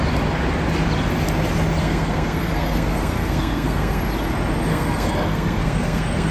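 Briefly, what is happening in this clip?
City street traffic noise: a steady wash of passing cars with a low rumble, and a steady low hum that fades in and out several times.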